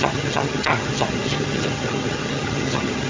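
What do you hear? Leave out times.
Kitchen knife slicing on a plastic cutting board.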